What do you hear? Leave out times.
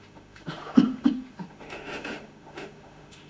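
People chewing food at close range.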